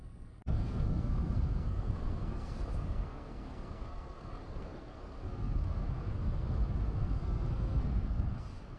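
Riding noise from a moving scooter: a loud, steady low rumble that comes in abruptly about half a second in after a quieter stretch.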